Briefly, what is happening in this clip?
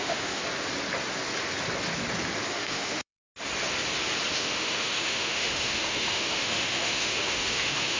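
Heavy rain falling steadily at night, with rainwater pouring off the roof edge in streams, an even rushing hiss.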